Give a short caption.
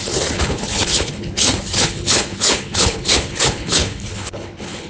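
Fresh pumpkin leaves rubbed and stripped by hand to peel the rough skin off their backs and stalks: a run of quick rubbing, tearing strokes.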